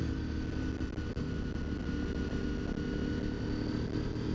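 Honda RC51's 999 cc V-twin engine running steadily at cruising speed, with wind rushing over a helmet-mounted microphone.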